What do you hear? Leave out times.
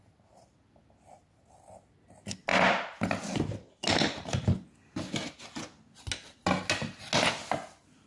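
Drawing tools being worked on paper on a drawing board: a plastic set square and a long ruler slid and set down, with pencil strokes, in irregular bursts of scraping and knocking.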